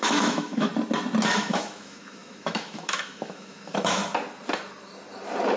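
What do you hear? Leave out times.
Aluminium pressure cooker lid being set on and locked shut.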